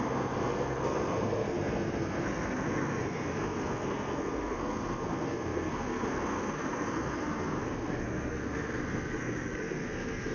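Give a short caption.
Diesel engines of an L-CAT landing catamaran running with a steady drone as the craft moves across the harbour.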